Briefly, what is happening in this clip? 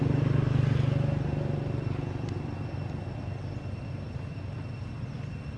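Motor traffic.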